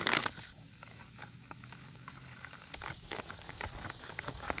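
A foil-lined freeze-dried meal pouch being torn open, with a short burst of ripping at the start, then scattered crinkles, and the packaging crinkling and crackling again from about three seconds in as it is pulled open.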